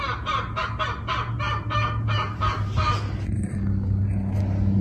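Poultry calling in a quick, even run of short calls, about four a second, that stops about three seconds in; a low steady hum continues underneath.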